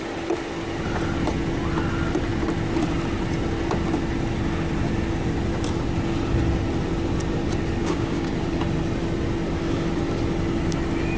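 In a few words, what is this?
wiring connector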